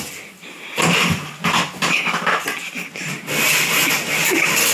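Fabric roller blind being handled at the window: irregular knocks and rustling, with a sharp knock about half a second in and a denser rustling stretch near the end as the blind is pulled partly up.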